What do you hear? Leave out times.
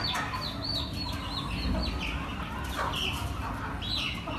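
Young Aseel chickens peeping: many short, high calls falling in pitch, coming in quick succession and often overlapping, with an occasional sharp click.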